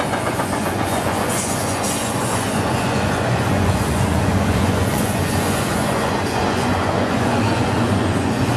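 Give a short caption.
Double-stack intermodal container train's well cars rolling past: a steady rumble and clatter of steel wheels on the rail, with high-pitched wheel squeal coming and going as the train rounds the curve.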